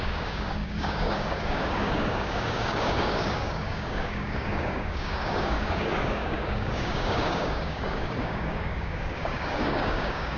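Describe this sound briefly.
Small, gentle Gulf waves washing onto the sand.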